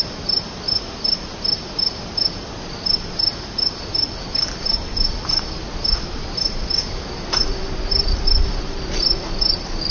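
Night-time crickets chirping: a steady high-pitched trill under a regular, rapid chirp, about three chirps a second.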